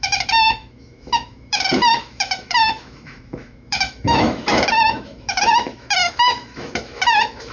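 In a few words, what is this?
squeaky toy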